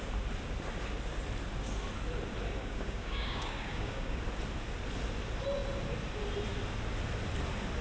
Soundscapes > Urban
Entrance to shopping centre
Standing at the entrance to the Marlands Shopping Centre in Southampton. Nice bit of reverb from the hallway on the standard set of street sounds.
UK, Southampton, commercial, mall, centre, Marlands, shopping